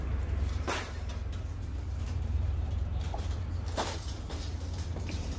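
Two sharp metallic clacks about three seconds apart as the folding fire pit's metal plates are handled, over a steady low rumble.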